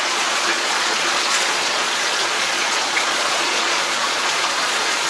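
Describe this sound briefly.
Steady rush of running and splashing water from aquarium tank filtration.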